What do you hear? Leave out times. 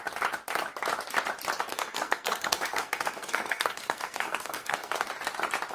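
Applause from a crowd: many hands clapping at once, keeping a steady level without a break.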